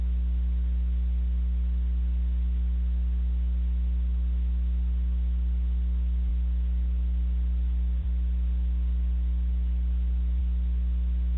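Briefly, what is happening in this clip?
Steady electrical mains hum in a security camera's audio feed: a low drone with a faint buzz of overtones above it and light hiss.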